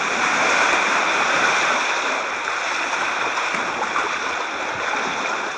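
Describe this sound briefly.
Sea water sloshing and waves washing around a sit-on-top kayak in a narrow rock gully, muffled by a waterproof camera housing.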